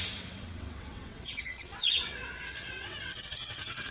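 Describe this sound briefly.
White-rumped shama (murai batu, Pasaman type) singing loudly.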